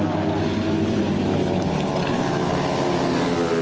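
Engines of a pack of small flat-track motorcycles racing on a dirt oval: many engine notes overlapping and shifting in pitch as the riders work the throttles, loud and steady.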